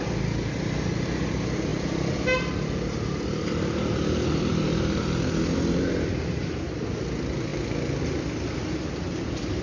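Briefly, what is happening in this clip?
City street traffic: cars running and passing.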